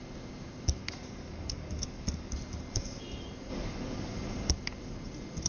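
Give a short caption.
Computer keyboard typing: a run of irregular key clicks, with a few louder strokes.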